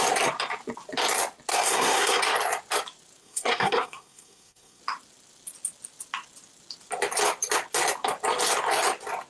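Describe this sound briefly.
Toy coins clinking and rattling in a plastic cash tray as an African grey parrot picks through them with its beak, in irregular bursts separated by short pauses.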